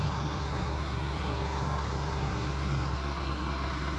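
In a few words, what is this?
tractor engine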